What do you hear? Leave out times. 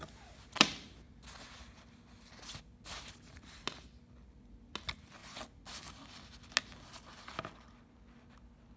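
Rustling and crinkling of a glossy nylon Herno down jacket's shell and its card hang tags as they are handled, broken by sharp clicks and snaps.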